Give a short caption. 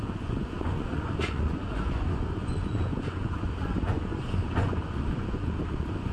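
Passenger train moving slowly across a river bridge, heard from inside the carriage at an open window: a steady low rumble with scattered sharp clicks and knocks.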